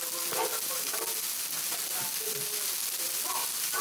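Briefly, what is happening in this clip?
Yakisoba noodles, pork and bean sprouts sizzling in an electric skillet as they are tossed and mixed with chopsticks after the sauce is added. A steady frying hiss with scattered light clicks of chopsticks against the pan and food.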